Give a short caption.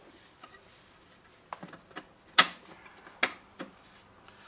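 Scattered metal clicks, clinks and scrapes of parts being worked loose inside a GM 4L80e automatic transmission case as the low/reverse band is pulled out, which is hard to get out because the band is warped.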